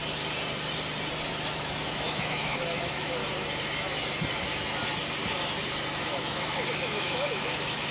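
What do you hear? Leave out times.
Steam locomotive standing with steam up, hissing steadily over a low steady hum.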